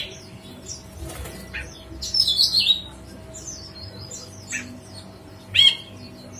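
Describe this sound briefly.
Caged brinji kelabu bulbul calling.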